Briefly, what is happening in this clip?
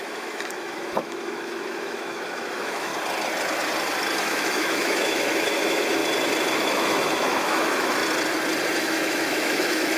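Jeep Wrangler Rubicon engine running with a steady rattling clatter, the abnormal noise being recorded.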